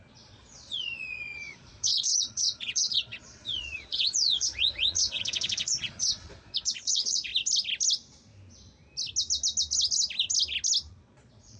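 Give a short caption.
Yellow-fronted canary (mozambik) singing in long, lively phrases of rapid high trills mixed with quick down-slurred whistled notes.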